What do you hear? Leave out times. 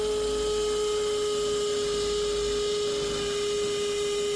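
Milwaukee cordless drill spinning up with a quickly rising whine.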